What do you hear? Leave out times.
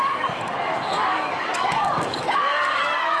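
Busy indoor volleyball hall: many overlapping voices of players and spectators calling and chattering, over scattered thuds of volleyballs being hit and bounced and short high squeaks.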